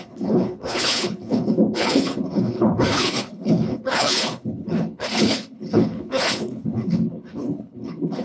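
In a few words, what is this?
hand plane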